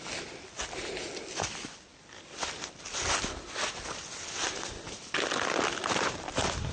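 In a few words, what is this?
footsteps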